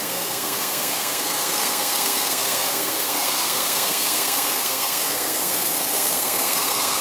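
STU SDA-400 brush-sanding machine running, its spinning abrasive brush drum giving a steady rushing hiss as a thin fretwork panel is held against it.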